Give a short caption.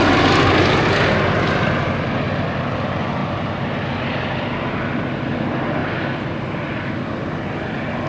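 Two Westland Lysander IIIAs in flight, their Bristol Mercury nine-cylinder radial engines running steadily.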